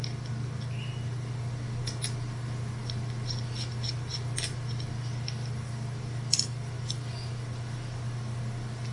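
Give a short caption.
Scattered light clicks and ticks of a precision Phillips screwdriver and tiny screws being worked out of a MiniDisc player's plastic front cover, over a steady low hum.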